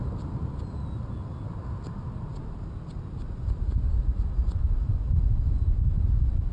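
A low, uneven rumble on the microphone, stronger in the second half, with a few faint small clicks.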